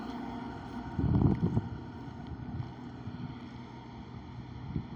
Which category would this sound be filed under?
Sound effects > Vehicles